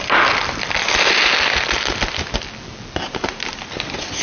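Prills microbeads being poured from a small jar onto a glued card and shaken off over a paper coffee filter. A sharp click near the start, a rustling pour of tiny beads about a second in, then scattered light clicks and paper crinkles as the card is handled.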